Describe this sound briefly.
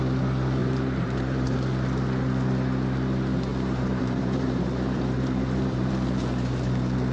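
Cordless electric push lawn mower running steadily while cutting dry grass: a constant motor and blade hum with a grassy hiss over it.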